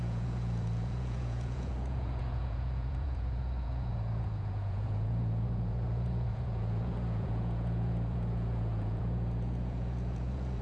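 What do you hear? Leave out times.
Mitsubishi Pajero off-roader driving along a muddy, puddled forest track: its engine runs at a steady low drone under a constant rumble of tyres and chassis.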